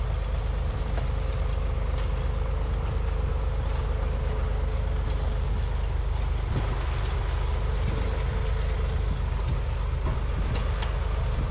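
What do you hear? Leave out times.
1978 County 4600 Four tractor's 3.3-litre three-cylinder diesel engine running steadily under load as it pulls a two-furrow mounted plough through the soil, a constant low drone.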